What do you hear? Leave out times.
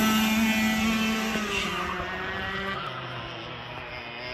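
Racing go-kart engines running on a track, a high whine that rises and falls in pitch as they accelerate and lift.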